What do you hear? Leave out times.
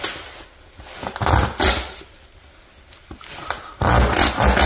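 Rapid scraping at a car tyre's tread during a puncture plug repair.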